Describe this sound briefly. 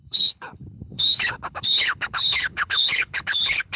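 Gray francolin calling: two single notes.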